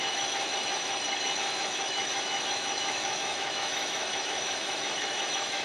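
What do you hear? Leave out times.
Large engine lathe with a ball-turning attachment running and cutting a sphere on a metal workpiece: a steady machine drone with several constant high whines.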